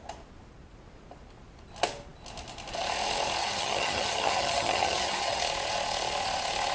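A click about one and a half seconds in, then a power tool running steadily for about four seconds as it runs a cylinder head bolt down until it is just snug, before final torquing.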